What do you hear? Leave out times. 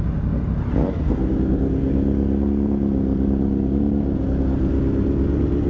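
Motorcycle engines idling close by with a steady low rumble.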